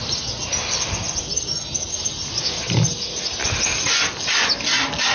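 Plastic trigger spray bottle squirting water in a quick run of short squirts near the end, its nozzle set to a narrow high-pressure jet. A dull thump comes about three seconds in.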